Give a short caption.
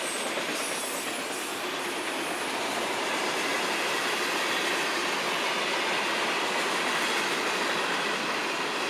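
Freight cars of a long Florida East Coast Railway freight train rolling past at close range: a loud, steady noise of steel wheels running on the rails.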